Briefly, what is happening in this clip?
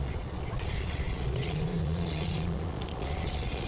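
Bamboo stick striking a plastic toy light saber blade: several sharp clacks at irregular intervals as the two weapons meet, over a steady low rumble.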